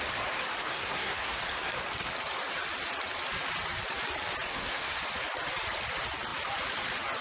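A steady, even hiss like rain or running water, with a few faint clicks.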